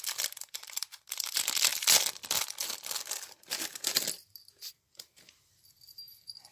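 Thin clear plastic bag crinkling and rustling as a metal spinner spoon lure is worked out of it, for about four and a half seconds. After that there are only a few light clicks and faint rustles.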